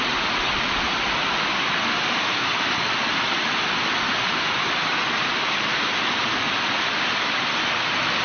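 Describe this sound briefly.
Steady rush of a fast-flowing monsoon stream cascading over rocks toward a waterfall.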